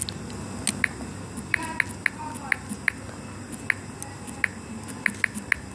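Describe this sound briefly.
Key-press clicks from an Android phone's on-screen keyboard as a name is typed.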